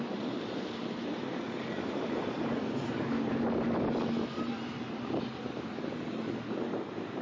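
Steady rush of wind on the microphone while riding a bicycle, mixed with street traffic; a passing car makes it loudest about three and a half seconds in.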